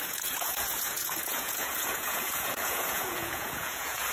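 Shallow sea water washing and splashing around a dog as it wades and swims out from the shore, a steady watery hiss with small splashes.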